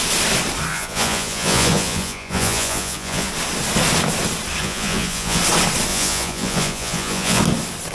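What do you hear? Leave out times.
Soft rustling of a sleeping bag being packed away by hand and stuffed into its stuff sack, with a few brief, slightly louder swishes of the fabric.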